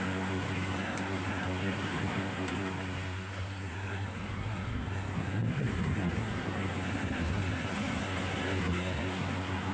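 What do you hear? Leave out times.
A vehicle engine running steadily while travelling along a rough dirt road, with wind rushing over the microphone.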